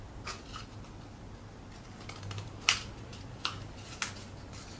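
Scissors snipping into a cardboard toilet-roll tube: a string of short, sharp snips at uneven intervals, the loudest about three seconds in.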